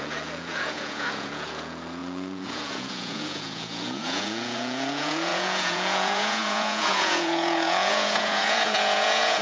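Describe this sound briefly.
Suzuki Samurai's engine revving hard as the 4x4 climbs a steep dirt bank.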